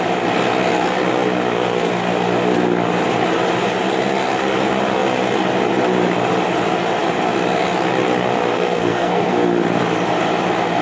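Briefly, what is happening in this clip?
Motorcycle engines revving inside a wooden wall-of-death drum, their pitch rising and falling as riders climb and circle the wall.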